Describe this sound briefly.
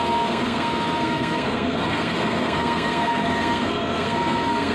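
STRATOJET HAWK wide-format inkjet printer running.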